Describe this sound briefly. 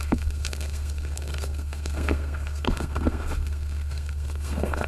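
Hands squeezing and kneading a bowl of crushed, dyed gym chalk, now mostly powder with small crumbling lumps, giving irregular soft crunches and crackles. A steady low hum runs underneath.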